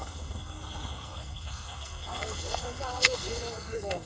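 A person's voice speaking softly in the last second and a half, with one sharp click just past three seconds, over a steady low hum and a high steady hiss of outdoor background.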